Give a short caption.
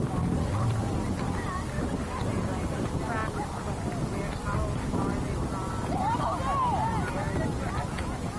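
Indistinct, far-off shouts and calls from soccer players and spectators, over a steady low wind rumble on the microphone.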